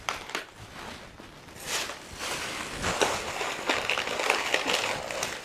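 Rustling and crinkling of snack packaging being handled, starting about two seconds in, with a few light knocks.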